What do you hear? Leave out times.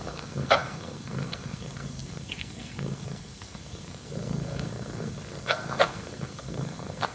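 Domestic cat purring faintly and steadily, in a low pulsing rumble, while eating dry kibble.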